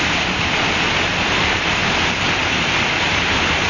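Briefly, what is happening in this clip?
A river in flood, swollen by heavy rain and overflowing its banks: fast brown floodwater rushing and churning in a steady, loud wash of noise.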